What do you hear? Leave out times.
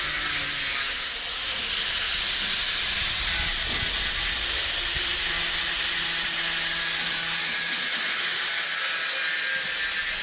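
Handheld electric rotary sander with a sanding disc running steadily against a fibreglass (GRP) boat hull, a loud, even, high-pitched grinding hiss as it abrades the hull surface.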